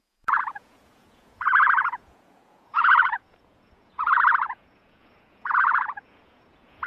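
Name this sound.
water buffalo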